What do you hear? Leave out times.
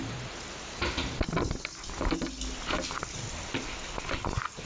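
Irregular crackling and clicking handling noise on the camera's microphone while the camera is moved around.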